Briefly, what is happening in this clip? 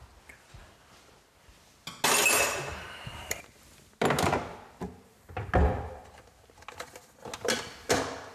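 A run of knocks, thuds and clinks as kitchen things are handled and set down (a coffee tin and its lid, cupboard items, the coffee maker).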